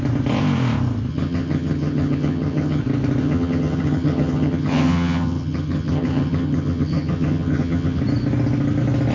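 Motorcycle engine running steadily, with three short surges about four and a half seconds apart, each bringing a rush of higher noise as the engine note slides down in pitch.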